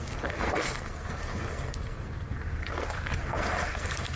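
Lakeshore ambience: a steady low rumble of wind on the microphone and faint water lapping at the shore, with a few soft crunches of steps on gravel.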